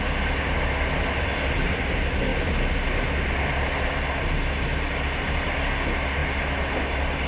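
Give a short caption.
Passenger train moving along the track, heard from inside the carriage: a steady running noise of wheels on rails with a strong low drone.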